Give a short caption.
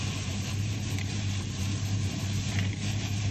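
Chopped nuts tipped into a mixing bowl.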